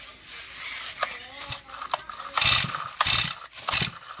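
Four-stroke OHV brush-cutter engine being pull-started: after a few light handling clicks, three quick pulls of the recoil starter, about half a second apart, crank it over with a ratcheting whirr, each pull stopping short without the engine running.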